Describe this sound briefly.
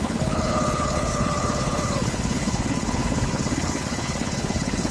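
Military helicopter in flight, heard from inside the cabin with the side door open: steady rotor and engine noise with rushing air and a steady high whine.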